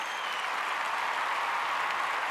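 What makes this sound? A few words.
applause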